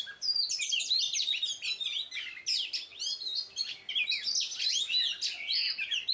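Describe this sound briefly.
Several caged female oriental magpie-robins singing against each other, a dense, continuous stream of varied whistles and chirps.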